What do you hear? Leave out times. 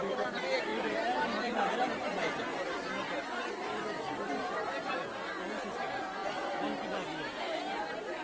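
Many women wailing and crying aloud at once in mourning, their overlapping voices rising and falling without letup.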